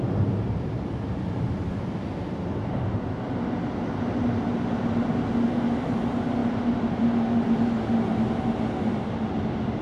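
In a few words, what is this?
vehicle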